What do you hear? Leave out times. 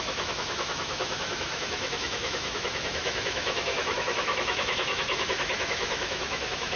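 Narrow-gauge steam locomotive working hard uphill.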